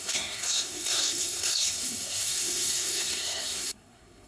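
Chopped okra sizzling as it fries in a metal kadhai, with a metal spatula scraping and stirring it in a few strokes. About four seconds in the sound cuts off suddenly to a much quieter stretch.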